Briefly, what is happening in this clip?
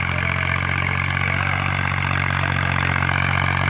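Massey Ferguson MF 240 tractor's three-cylinder diesel engine running steadily under load while pushing soil with a front blade.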